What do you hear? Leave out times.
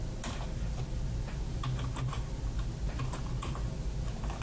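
Typing on a computer keyboard.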